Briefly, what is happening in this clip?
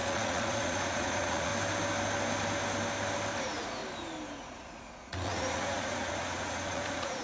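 Dyson DC11 canister vacuum motor, running without its cyclone fitted, switched on with a sudden start and a whine that climbs to a steady pitch.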